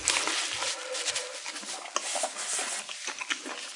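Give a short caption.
Close-miked eating of saucy mala xiang guo.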